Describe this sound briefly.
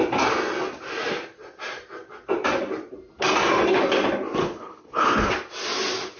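A man breathing hard and loud from exertion while doing pull-ups.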